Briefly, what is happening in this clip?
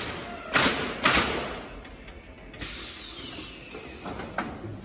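Pneumatic coil nailers on a wooden pallet nailing machine firing nails into pallet boards.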